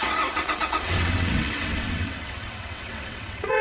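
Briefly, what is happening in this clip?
Toyota FJ80 Land Cruiser engine cranked and started on a freshly installed battery: a thin steady high warning tone.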